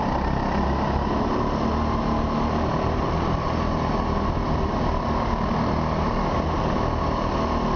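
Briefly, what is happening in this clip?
6.5 PS rental kart's small petrol engine, heard from the driver's seat, revving up and falling back again and again as the kart accelerates out of corners and lifts into them.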